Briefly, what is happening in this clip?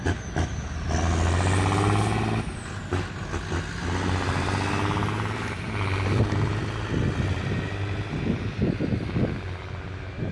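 Diesel tractor engines running, their note stepping up and down as they rev, with a few short sharp knocks and hisses.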